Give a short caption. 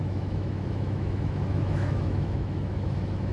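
Car interior driving noise: a steady low engine hum and road rumble, with occasional brief sharp ticks.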